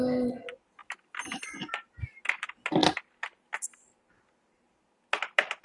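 A short steady pitched tone at the very start, then computer keyboard typing: irregular clusters of key clicks, pausing for about a second before a last flurry near the end.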